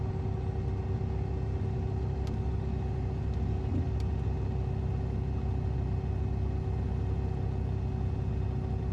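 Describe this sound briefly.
A 2014 Motor Coach Industries D4500CT coach with a Cummins ISX diesel six, running steadily: a constant engine drone with a steady whine that holds one pitch throughout.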